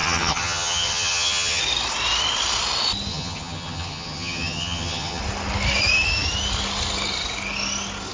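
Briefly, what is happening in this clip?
Electric motors of 1/10 scale Tamiya 4WD RC cars whining, the pitch rising again and again as the cars accelerate past, over a low rumble.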